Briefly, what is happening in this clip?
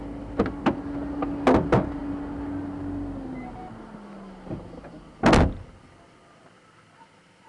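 Police patrol car interior: a few sharp clicks and clunks.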